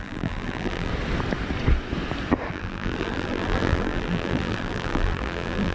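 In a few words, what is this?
river rapids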